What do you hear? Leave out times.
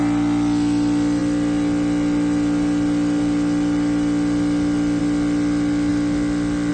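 Craftsman air compressor running with a strong steady hum as its motor and pump fill the tank, the gauge climbing past 110 psi.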